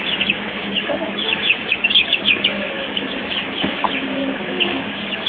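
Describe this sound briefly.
Young chicks peeping: a steady, dense run of short high peeps.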